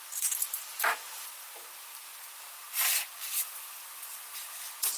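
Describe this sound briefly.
Small objects being handled and set down on a wooden tabletop: scattered light clicks and knocks.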